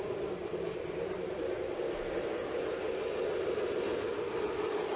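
Model trains running on the layout: a steady mechanical running noise of wheels and motors on the track. The hiss grows louder about four seconds in as a locomotive passes close by.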